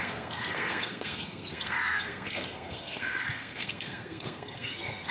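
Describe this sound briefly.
Crows cawing: several caws in a row.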